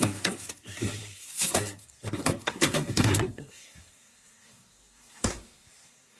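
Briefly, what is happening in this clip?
Freezer drawer being opened and rummaged through, with plastic containers and bags knocking and rustling in two loud spells.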